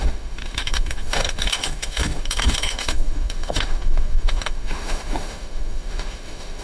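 Light metallic clinks and rattles of small hard objects being handled, thickest in the first half with a few single clinks later.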